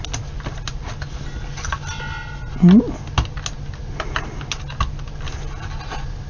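Scattered light clicks and taps of a multimeter's test leads and probes being handled and plugged in, with one brief rising tone about two and a half seconds in.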